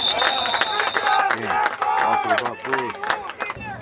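Referee's whistle held on one steady high note, stopping about one and a half seconds in, as the play is blown dead after a tackle. Spectators shout and clap throughout, with many sharp claps.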